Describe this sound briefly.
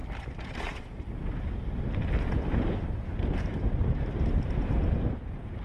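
Wind buffeting a helmet-mounted camera's microphone during a fast descent on a 2013 GT Glory downhill mountain bike, over a steady rumble of tyres on a dirt trail. Several sharp rattles of the bike over bumps stand out.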